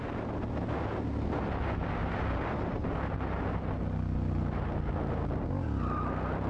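Motorcycle engine running at speed under heavy wind rush on a helmet camera. Near the end the bike goes down: the engine pitch swings down and back up, and there is a burst of scraping and skidding on asphalt as the rider slides.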